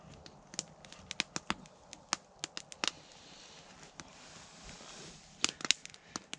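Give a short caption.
Open wood fire crackling.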